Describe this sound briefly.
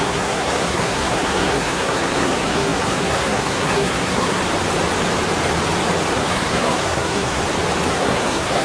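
Decorative fountain's many water jets spraying up and falling back into a shallow pool, a steady splashing rush of water.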